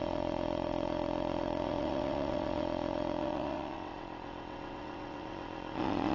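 Electric high-pressure boat pump running on an inflatable boat's air floor, a steady drone with a rapid regular pulse. It drops in level about three and a half seconds in, goes louder again near the end, then stops abruptly as it reaches its set pressure of 1034.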